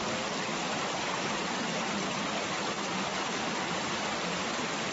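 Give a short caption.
Shallow woodland brook flowing over rocks: a steady, continuous sound of running water.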